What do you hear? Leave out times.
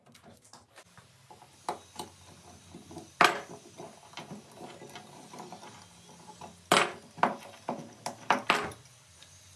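Sharp metallic clicks and knocks as brass pins are fitted through a knife's wooden handle scales.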